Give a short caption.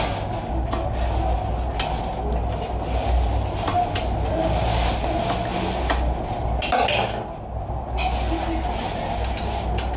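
Screwdriver working the screws of a PC power supply's sheet-metal case.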